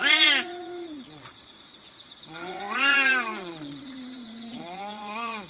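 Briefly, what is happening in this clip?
Two cats in a territorial standoff yowling at each other: a string of long, wavering howls.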